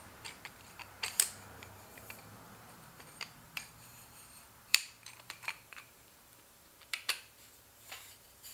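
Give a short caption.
Yamaha YZ85 Kayaba fork cartridge parts being threaded together by hand: faint metal rubbing and scattered sharp clicks.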